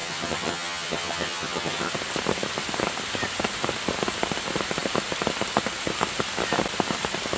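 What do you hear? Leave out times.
Steady rain falling on forest foliage and ground, with a dense crackle of individual drops striking close by.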